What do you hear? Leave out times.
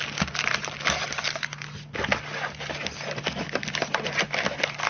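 Plastic shrink-wrap being torn and crumpled off a hobby box of trading cards, crinkling unevenly with scattered knocks as the box is opened and its packs handled. A faint steady low hum runs underneath.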